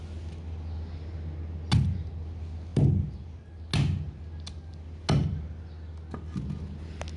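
Heavy meat cleaver chopping into a cow's trotter on a wooden log chopping block: four hard chops about a second apart, then a few lighter taps.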